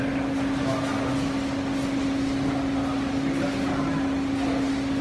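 Large 35 kg drum coffee roaster running, a steady machine hum with one constant pitched tone, under faint background voices.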